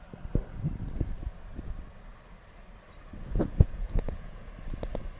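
Crickets singing, a steady high trill, under irregular low thumps and rumbles that are the loudest sound, with a few short sharp clicks.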